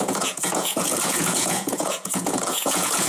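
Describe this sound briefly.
Speed Stacks plastic sport-stacking cups clattering on a stack mat as they are rapidly stacked up and down in a timed run.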